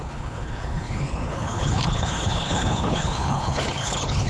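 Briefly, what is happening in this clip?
Electric drive of a Redcat Racing Volcano EPX RC truck whining. The pitch rises several times as the truck accelerates.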